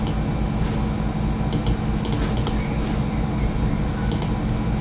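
Computer mouse button clicks: five sharp press-and-release pairs at uneven intervals, over a low steady hum.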